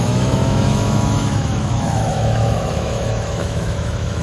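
A motor vehicle's engine running steadily, its pitch sagging and rising slightly.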